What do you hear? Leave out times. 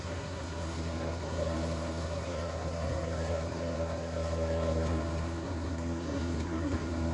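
Liebherr PR 746 crawler dozer's diesel engine running steadily under working load, with a steady whine over the engine's hum.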